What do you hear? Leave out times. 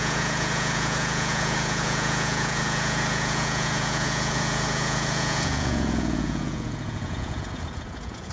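Honda EM10000 petrol generator remote-started by its automatic controller.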